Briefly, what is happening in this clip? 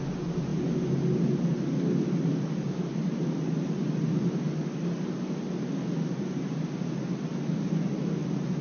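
Steady low background rumble with a faint, indistinct murmur: the room tone of the recording, with no clear event.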